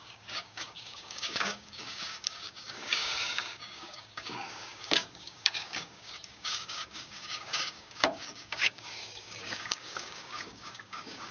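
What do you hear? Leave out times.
Rubber coolant hose being twisted and worked off its metal outlet by hand, the stuck hose rubbing and scraping irregularly.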